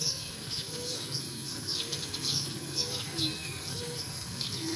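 Outdoor birdsong: quick, high, downward-sweeping chirps several times a second over a low call repeated about once a second, with a steady high hiss behind.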